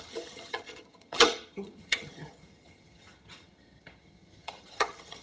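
Hands working a power wire through a rubber firewall grommet: faint rustling and handling noise with a few sharp clicks, the loudest about a second in.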